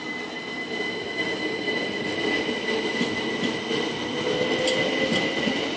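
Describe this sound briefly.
Southern class 377 electric multiple unit pulling away, growing louder, with a motor whine that rises in pitch as it gathers speed.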